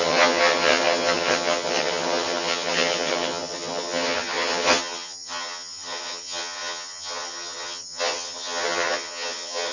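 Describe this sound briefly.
Dry rice stalks rustling and loose grain pattering onto a tarp as upland rice is threshed by hand, shaken out and trodden underfoot, in irregular strokes. A steady high buzz of insects runs underneath.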